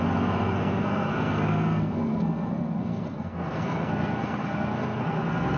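5.9-litre 24-valve Cummins inline-six turbodiesel running, heard from inside the cab. The engine note eases off about one and a half seconds in and picks up again a second and a half later.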